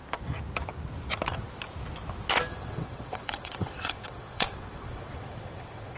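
Shotgun being loaded by hand: a series of small metallic clicks as shells go in, with two sharp, louder clacks about two and a half and four and a half seconds in as the action is worked and closed.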